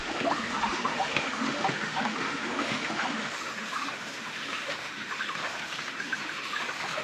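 Shallow creek trickling over rocks, heard close to the water: a faint, steady babble of many small splashes.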